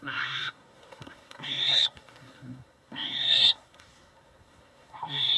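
Goose-like honks, one about every second and a half, each swelling louder and then cutting off.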